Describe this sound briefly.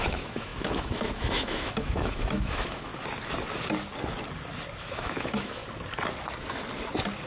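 Footsteps of a hiker walking a rough forest trail, with irregular crunches and knocks and leaves and brush swishing past.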